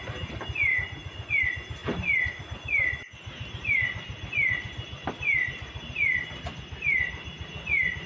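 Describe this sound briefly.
A night animal calling steadily.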